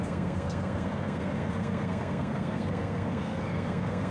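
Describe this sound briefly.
Diesel engines of a Caterpillar excavator and bulldozer running steadily as they dig and push dirt, a constant low engine hum.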